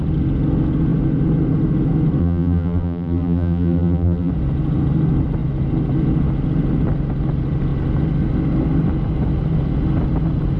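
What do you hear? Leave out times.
Helicopter in steady flight, its rotor and engine running at a constant pitch: an even, unchanging hum made of several steady low tones.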